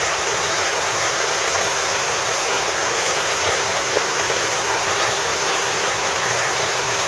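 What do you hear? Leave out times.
River water flowing steadily, a constant even rush of current.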